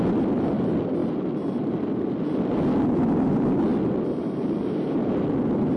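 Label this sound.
wind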